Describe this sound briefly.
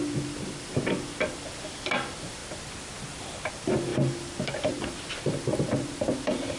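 Metal parts of a Delta 654 6-inch jointer fence clicking and knocking together as the fence bracket is fitted onto the jointer's end, with irregular sharp taps, some with a short metallic ring.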